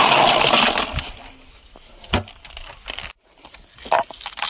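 Ice cubes rattling and crunching as a hand digs through loose ice in a plastic cooler box, loud for about the first second. A few separate clinks and knocks follow, the loudest near the end, as ice chunks are dropped into a hollowed-out watermelon.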